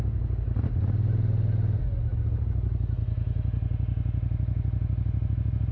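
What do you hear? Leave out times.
Polaris ATV engine running while riding, its pitch rising and falling repeatedly as the throttle opens and eases off.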